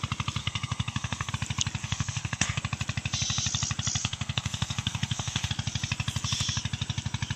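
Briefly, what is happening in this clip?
A small engine running steadily with a fast, even putter.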